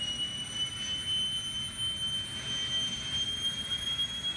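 Small turbine spinning at high speed: a high-pitched whine over a hiss that rises slowly in pitch as it speeds up, played through a lecture hall's speakers.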